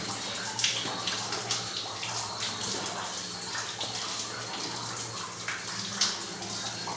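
Water splashing and sloshing as people wade along a flooded cave path in wellingtons, irregular splashes over a steady running-water hiss.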